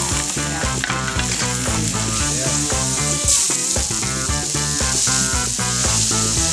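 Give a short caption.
Chopped bell peppers, greens and tomatoes sizzling in a hot frying pan as they are stirred with a wooden spatula.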